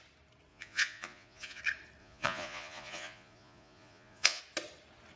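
Scattered sharp clicks and taps of kitchen utensils and dishes while eggs are handled, the sharpest about four seconds in.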